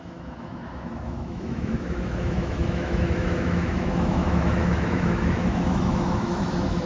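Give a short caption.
Road traffic.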